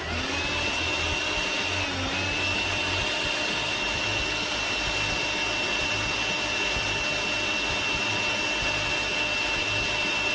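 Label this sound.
leaf blower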